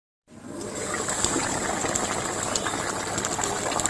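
Drumstick and potato curry boiling in an iron wok over a wood fire: steady bubbling with many small pops. It fades in after a brief silent gap at the start.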